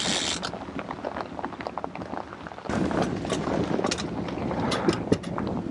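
Wind buffeting the microphone over the steady running of a small outboard motor pushing a trolling boat, with scattered clicks and knocks; it gets louder about three seconds in.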